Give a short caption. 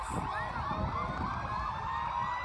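Several fire apparatus sirens sounding at once.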